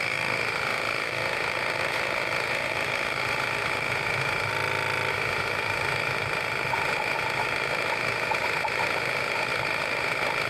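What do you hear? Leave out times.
Homemade diaphragm air pump, a small DC motor on a 9 V battery driving a balloon diaphragm in a bottle cap, running with a steady hum, with faint bubbling ticks from its air line in a glass of water.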